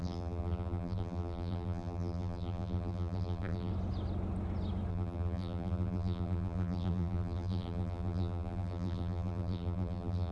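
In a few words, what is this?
boat engine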